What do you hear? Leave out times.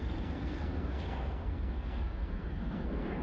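Jet airliner turbofan engines at takeoff thrust: a Boeing 737 climbing away with a steady rumble and hiss.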